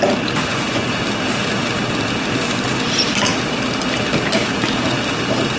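Small metal clicks and light scraping as a flat home-made skeleton key is worked inside an S&G lever-type mailbox lock. Three sharper clicks stand out: just after the start, a little past the middle, and about three-quarters through. A steady background hum runs underneath.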